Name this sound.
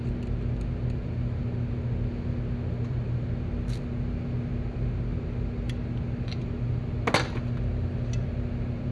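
screwdriver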